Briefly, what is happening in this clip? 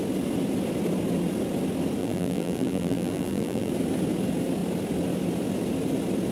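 Air conditioning unit running: a steady mechanical hum and whir that holds at an even level without stopping.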